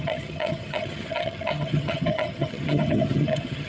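Water buffalo grazing, tearing off mouthfuls of grass: a quick, uneven run of short crisp snaps, about three a second, with low crunching swells about two and three seconds in.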